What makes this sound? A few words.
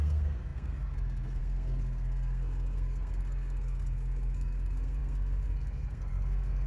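car engine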